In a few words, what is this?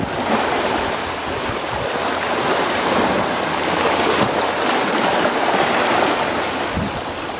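sea waves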